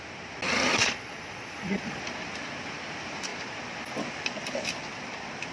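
Two brief bursts of a small handheld rotary grinder biting on the crankcase of a Honda GX390 engine, about a second apart, followed a few seconds later by a few faint metallic clinks.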